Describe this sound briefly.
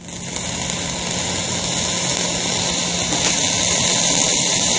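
E-liquid sizzling on the heated coil and mesh wick of a rebuildable vape atomizer as the coil is fired.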